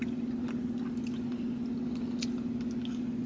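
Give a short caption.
A person chewing and biting a mouthful of braised lamb and rice close to the microphone, with scattered light clicks, over a steady low hum.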